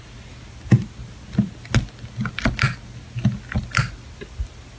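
Toiletries being picked up and handled on a cluttered dresser top: a dull thump, then about a dozen small, sharp plastic clicks and knocks, the two loudest about two and a half and three and a half seconds in.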